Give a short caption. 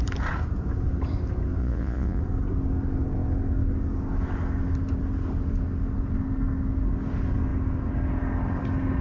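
A steady low motor hum over a rumble of wind on the microphone.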